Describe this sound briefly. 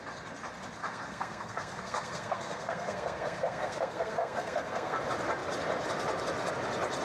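Single-chimney BR Standard 9F steam locomotive hauling a passenger train past.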